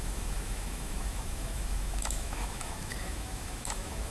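Computer mouse clicking: two sharp single clicks about a second and a half apart, over a faint low steady hum.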